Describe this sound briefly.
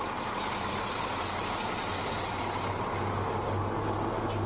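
The International DT466 inline-six diesel of a 2003 International 4300 fuel truck idling steadily.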